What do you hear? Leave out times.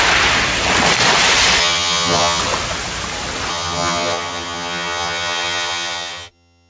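Ocean surf washing up on a sandy beach.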